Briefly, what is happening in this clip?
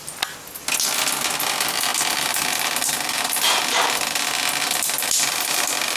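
Shower water running in a shower stall, a steady spraying hiss.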